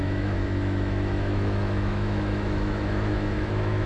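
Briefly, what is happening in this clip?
Motorbike engine running under way.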